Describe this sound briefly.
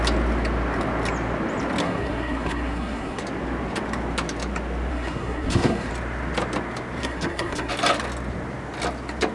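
A passing road vehicle.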